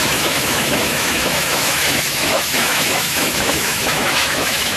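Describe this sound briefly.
Hot-water pressure washer lance spraying a semi truck's cab panels, fuel tank and wheel area: a steady hissing rush of high-pressure water spattering off the metal.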